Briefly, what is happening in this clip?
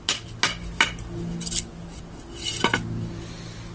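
Flip-flops slapping on paving stones during walking: a run of sharp snaps.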